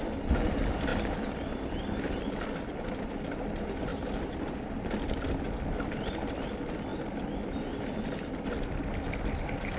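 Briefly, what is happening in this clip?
Bicycle tyres rumbling and the bike frame rattling as it rolls over cobblestones.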